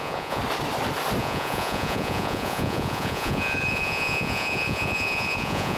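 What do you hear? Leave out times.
A diesel railcar train of KiHa 40 and KiHa 54 cars running on the rails.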